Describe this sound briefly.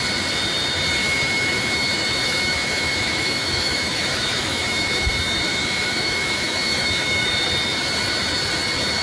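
Jet aircraft engines running.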